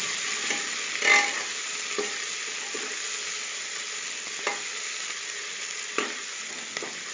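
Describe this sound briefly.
Chopped vegetables sizzling in hot oil in an aluminium pressure cooker pot.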